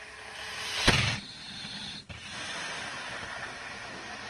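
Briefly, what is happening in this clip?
Model trains running on their track.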